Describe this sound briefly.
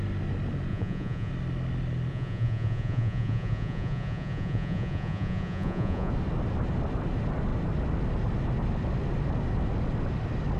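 Motorcycle riding along with its engine running at a steady low drone under wind and road noise.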